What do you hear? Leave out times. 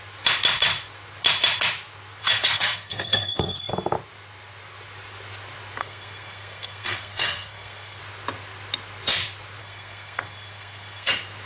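Hammer and drift tapping the front output bearing's outer race home into a Land Rover LT76 transfer box casing.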